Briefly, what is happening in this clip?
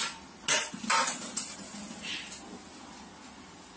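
A plastic water bottle knocked off a shelf lands on a hard floor.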